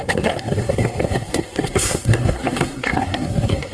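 A spectacled bear handling a camera trap up close, its fur and paws rubbing, scraping and knocking against the camera in quick irregular bumps over a low rumble of handling noise.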